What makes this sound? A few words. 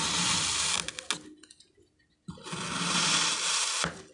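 kinetic sand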